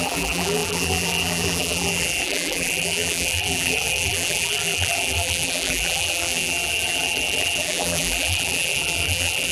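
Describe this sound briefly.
Gasoline chainsaw running loud and steady at high revs, cutting into a mahogany log.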